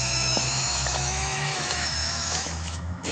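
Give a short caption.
Upgraded electric motor and geared transmission of a modified WPL C24 1/16-scale RC truck whining as it drives, the pitch rising and falling with the throttle, with frequent clicks and clatter from the drivetrain.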